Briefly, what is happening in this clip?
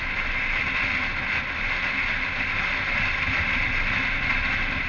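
Motorcycle riding at speed: wind rushing over the microphone with the engine running underneath.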